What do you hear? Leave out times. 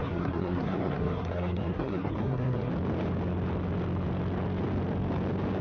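Motorcycle engine running at a steady cruising speed under way, with wind buffeting the microphone.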